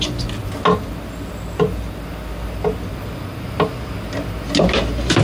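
Light clicks about once a second, then two heavier knocks near the end as the hinged 2.3 mm black steel top plate of a home-made router table is lowered shut onto its frame, the second one the loudest with a dull thud.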